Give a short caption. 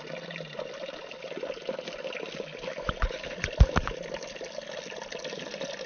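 Water trickling steadily into a small garden pond, with a few short knocks against the camera.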